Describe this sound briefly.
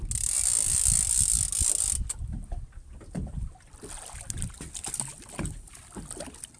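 Fishing reel whirring in bursts as a hooked tope is played on the line.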